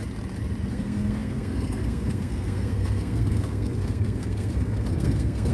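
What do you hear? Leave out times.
Toyota ambulance driving on an unpaved dirt road, heard from inside the cab.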